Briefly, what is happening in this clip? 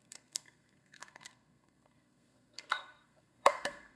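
Eggs being cracked open by hand over a glass bowl.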